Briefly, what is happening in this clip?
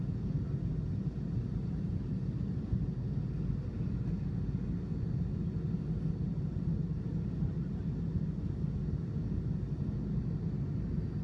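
Steady, loud cabin rumble of a McDonnell Douglas MD-80 on approach, heard from a window seat over the wing.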